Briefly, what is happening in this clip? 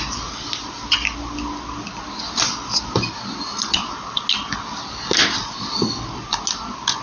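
Handling noise from a smartphone and a small plastic USB OTG adapter on a wooden table: scattered light clicks and taps.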